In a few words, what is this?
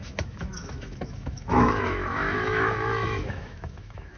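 water buffalo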